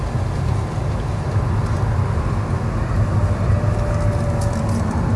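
Steady low rumble of a Lada Vesta driving at low speed, heard from inside the cabin: engine and tyre noise with no sudden events.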